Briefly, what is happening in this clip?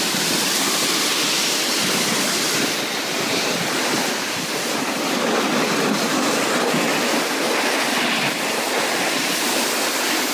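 Wind rushing over the camera microphone during a downhill run, mixed with the steady hiss and scrape of a snowboard sliding over packed snow.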